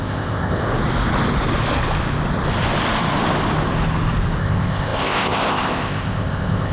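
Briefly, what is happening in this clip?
Small gulf waves washing up onto shelly sand at the water's edge.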